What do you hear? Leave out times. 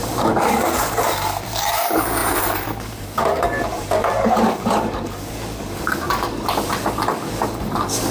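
Quarters clinking and rattling as washer coin boxes are emptied into a plastic bucket, with scattered clicks and knocks of the metal coin boxes being pulled out and slid back into the machines.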